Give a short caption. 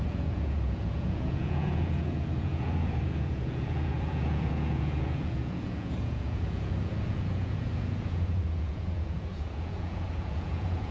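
Steady low drone of a Mercedes-Benz O530 Citaro city bus's diesel engine and drivetrain with road noise, heard from inside the passenger cabin while the bus is moving.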